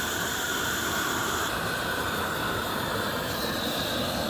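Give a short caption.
Propane weed burner torches running full open, a steady rush of burning gas as they heat the brick-enclosed steel anvil.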